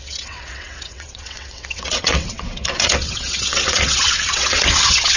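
Water pouring from a pump spout over a whole fish being rinsed by hand into a steel bowl. About one and a half seconds in, sharp splashes start, roughly once a second.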